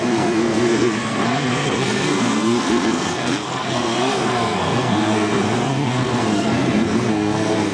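Sidecar motocross outfits racing on a dirt track, several engines at once revving up and down over the bumps and through the corners.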